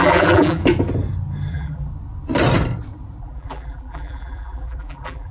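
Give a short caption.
Butternut squash seeds being scooped out of the halved squash and dropped into a metal mesh strainer.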